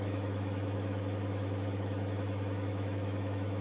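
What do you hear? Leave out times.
Steady low electrical hum at one constant pitch, even and unbroken.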